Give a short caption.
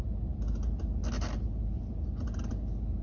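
BMW 5 Series F10 engine idling, a steady low rumble heard inside the cabin, with a few soft clicks as the iDrive controller is turned and pressed.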